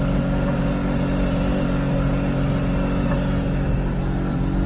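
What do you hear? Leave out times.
Engine of a small fishing boat idling steadily.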